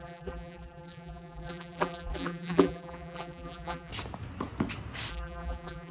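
Tennis rally on a hard court: a racket hits the ball with a sharp crack about two and a half seconds in, the loudest sound, with fainter hits and ball bounces around it and tennis shoes scuffing and squeaking on the court surface.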